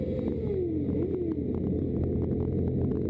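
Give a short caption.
Several motorcycle engines running at low speed close by, their notes rising and falling as they rev and throttle off in slow traffic.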